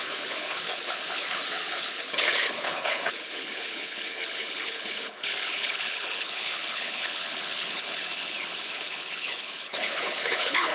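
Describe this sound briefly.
Woodworking machinery: a bandsaw cutting wood gives way to a belt-driven wood lathe spinning a round wooden blank while a hand-held turning tool scrapes and cuts its face with a squealing, rasping noise. The sound changes abruptly several times.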